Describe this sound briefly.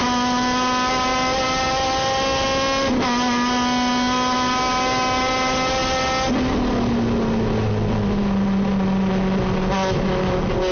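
Supercharged Honda K24 four-cylinder engine of a Civic race car, heard from inside the cabin, running hard at high revs.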